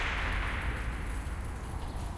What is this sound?
clap at saltdean tunnel 4
Clapping in echoey spots to capture the impulse-response. You can map the contours to make your own convolution reverbs
ambient, atmosphere, bang, clap, convolution-reverb, echo, impulse-response, reverb, room, snap